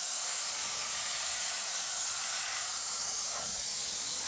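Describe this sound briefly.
Pressure-pot sandblaster blasting crushed recycled-glass abrasive against the rusty underside and frame of a pickup truck to knock off loose rust.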